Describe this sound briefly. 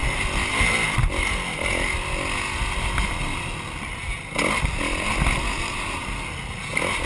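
Motocross dirt bike engine heard from the handlebars while riding a track lap.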